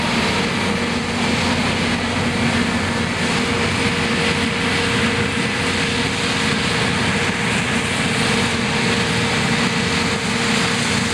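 New Holland CX8.70 combine harvester running steadily while harvesting wheat: an even engine drone mixed with the rushing noise of the threshing and residue spreading, holding level throughout.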